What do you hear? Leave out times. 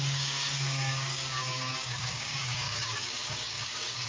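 Cordless angle grinder cutting into sheet-metal panelling.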